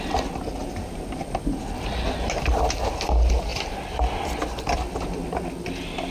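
Footsteps and scuffing on a debris-strewn floor, with scattered small clicks and rustling of handled gear. Two louder knocks come about three and four seconds in.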